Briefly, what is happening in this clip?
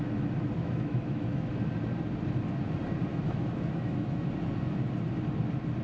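Cabin noise of an Airbus A350 descending on approach: a steady low drone of its Rolls-Royce Trent XWB engines at approach power mixed with the rush of air past the fuselage, with a few faint ticks.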